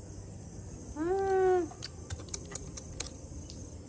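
Insects, likely crickets, chirping steadily in the background. About a second in comes a short pitched call lasting under a second, of unclear source, followed by a scatter of sharp light clicks.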